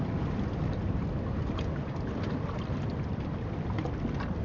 Jizazalay, Ponso no Tao - Waves and tides
Waves and tides
Zoom H2n MS +XY